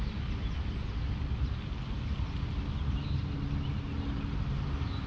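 Wind buffeting the microphone, a steady low rumble. A faint low hum joins about two seconds in.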